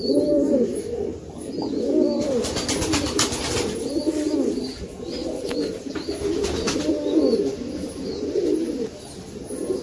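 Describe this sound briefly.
Domestic pigeons cooing: several birds giving low, rolling, overlapping coos without a break. A few short bursts of noise cut across the cooing.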